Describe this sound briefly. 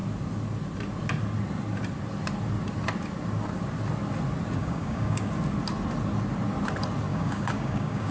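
Steady low background hum with scattered light clicks and taps, from hands handling plastic parts and a screw inside a Canon large-format plotter.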